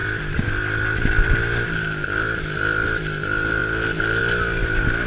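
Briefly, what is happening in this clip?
ATV engine running while riding a dirt trail, its pitch rising and falling with the throttle, with scattered knocks and thumps from the bumpy ride.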